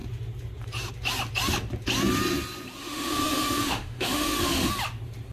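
Cordless drill boring a hole through a car's rear bumper: a few short trigger blips about a second in, then two longer runs of the motor's steady whine, each a second or two long, stopping shortly before the end.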